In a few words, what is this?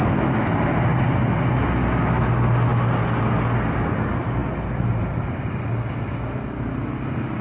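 bus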